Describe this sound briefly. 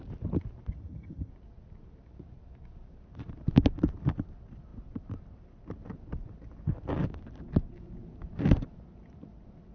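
Prairie dog tearing and biting at the green husk of a whole ear of corn: irregular crisp crackles and rips in short clusters, with quiet gaps between them.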